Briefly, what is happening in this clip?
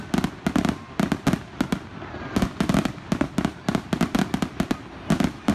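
Aerial fireworks finale.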